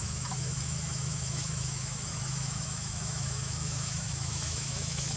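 Steady outdoor background: a low engine-like hum with a thin, steady high-pitched drone above it, and one sharp click just after the start.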